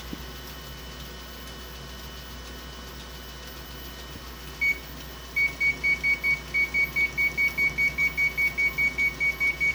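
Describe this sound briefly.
Ricoh MP C copier's control panel beeping as its touchscreen keys are pressed repeatedly.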